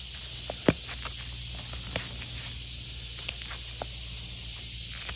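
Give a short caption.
A steady high-pitched insect chorus in summer woodland, with occasional sharp clicks and snaps of twigs and handling.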